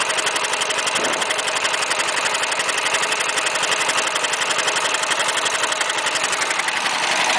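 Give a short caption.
418cc single-cylinder air-cooled Chinese diesel engine, brand new, running steadily with a rapid, even chugging beat.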